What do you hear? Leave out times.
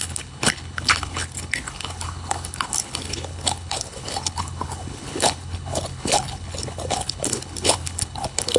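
Glossy purple slime being squeezed and pulled out of a plastic cup, with sticky crackles and short squelches, among clicks and taps of plastic containers being handled.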